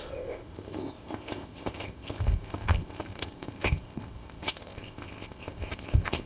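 A mouthful of khachapuri cheese bread being chewed close to the microphone: soft wet mouth sounds with scattered crunches of the baked crust, the sharpest one about four and a half seconds in.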